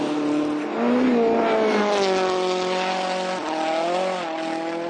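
Citroen C4 WRC rally car's 2.0-litre turbocharged four-cylinder engine running under way, its note rising and falling with the revs, with a brief dip about a second in and shifts in pitch after about three and a half seconds.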